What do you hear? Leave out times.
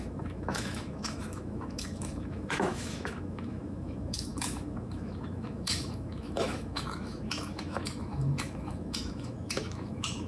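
A person chewing a mouthful of soft, creamy fettuccine with chicken and broccoli, close to the microphone: many short wet clicks and smacks from the mouth, with now and then a louder click.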